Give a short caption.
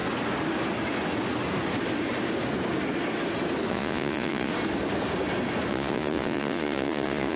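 Freight train's tank cars and covered hopper cars rolling past at close range: the steady, loud rumble of steel wheels running on the rails.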